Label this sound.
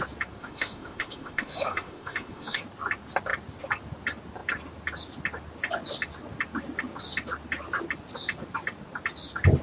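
clock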